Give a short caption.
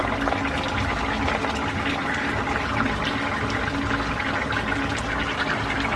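Chicken and potato curry simmering in a kadai over a gas burner: a steady hiss dotted with many small pops of bubbling gravy.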